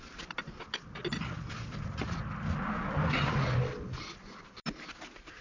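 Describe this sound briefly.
Hand work on a Ford 770B loader lift-cylinder rod as the seal assembly is forced down onto it against tight lip seals: scattered light clicks and knocks.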